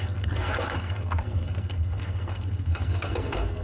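Spatula stirring thick, creamy shahi paneer gravy in a steel frying pan, with scattered scrapes and knocks against the metal as the gravy simmers and sizzles over a raised gas flame. A steady low hum runs underneath.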